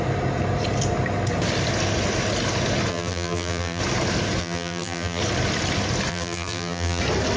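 Large pot of water boiling steadily, with rice poured in from a bowl partway through.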